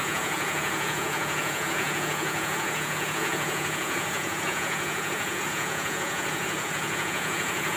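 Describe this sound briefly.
Rice milling machine running: a loud, steady mechanical drone with a constant low hum.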